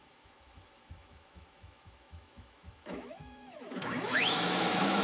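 A DeWalt 611 trim router and a shop vacuum start up about three and a half seconds in. The router's whine rises as it spins up, and both settle into loud, steady running. Before that there are only faint low knocks and a brief whine that rises and falls.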